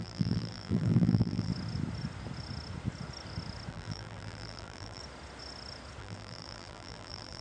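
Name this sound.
insects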